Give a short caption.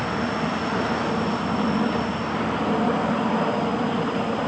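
Steady background noise, a low rumble with a hiss, and a faint high whine that fades in and out.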